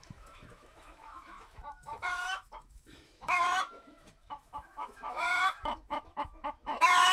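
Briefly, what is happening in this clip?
Chickens clucking and calling in a run of loud, sharp calls.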